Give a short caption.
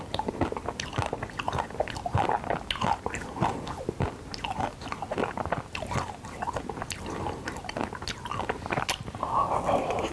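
Close-miked biting and chewing of frozen milk caramel ice cream bars: repeated crunching bites into the hard-frozen bar and chewing, full of sharp little clicks.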